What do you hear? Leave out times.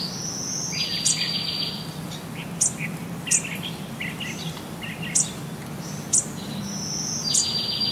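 Bird-like chirps, short whistles and a fast trill.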